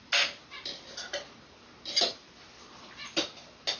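A fork clinking and tapping against a skillet and a plate as pasta and chicken are served: a handful of separate sharp clicks, the loudest about a third of a second in.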